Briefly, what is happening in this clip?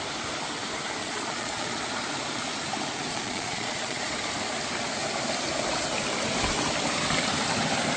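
Small rocky forest creek running over stones, water trickling and splashing down a little cascade in a steady rush.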